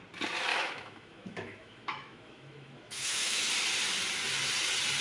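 Salted water poured over a hot aluminium tray of oven-roasted peanuts, hissing into steam: the hiss starts suddenly about two and a half seconds in and holds steady. Before it, a few light scrapes of a wooden spoon stirring the peanuts in the tray.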